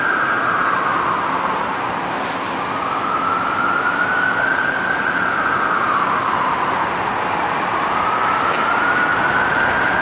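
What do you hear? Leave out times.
Emergency vehicle siren on a slow wail.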